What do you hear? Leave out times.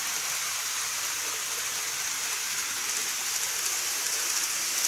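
Model trains (a 115 series set and a KATO 285 series Sunrise Express) running on the track: a steady, high hissing rattle of wheels on rail and motors.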